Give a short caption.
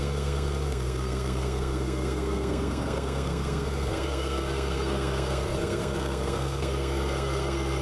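BMW K1100LT's inline-four engine running on the road. The engine note holds steady for stretches and shifts in pitch several times, with a haze of wind and road noise above it.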